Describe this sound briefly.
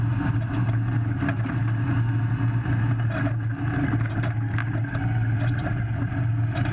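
Running noise heard from under a solid-axle-swapped fourth-generation Toyota 4Runner driving a dirt road at speed in four-wheel drive: steady tyre, drivetrain and wind noise with a constant low drone. Occasional sharp ticks come through.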